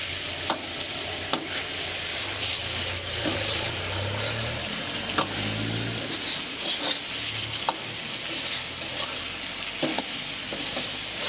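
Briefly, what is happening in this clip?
Chicken frying in a large wok, sizzling steadily, while a metal ladle stirs and scrapes it. The ladle strikes the pan often, giving sharp clinks at an uneven pace.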